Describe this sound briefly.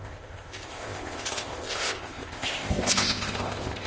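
Film sound mix of a small propeller plane's engine running over a steady low hum, with several loud whooshing swells.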